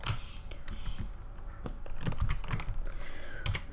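Computer keyboard keys pressed in a run of sharp, irregular clicks.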